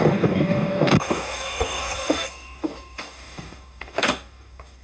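A low rumble with clanks for about the first second, then a desk telephone's bell rings once for just over a second. A few clicks follow, with a louder clatter near the end as the receiver is lifted.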